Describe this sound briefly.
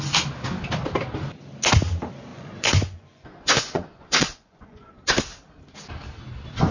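A green hand-held nail or staple gun firing into a pallet-wood box frame.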